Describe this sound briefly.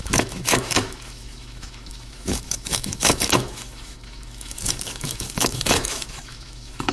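A chef's knife crunching through the crisp, crackly skin of deep-fried pork belly on a wooden cutting board.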